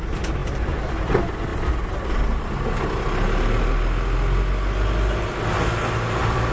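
Steady engine and road noise from riding aboard an open-sided tour vehicle in motion, with a continuous low rumble.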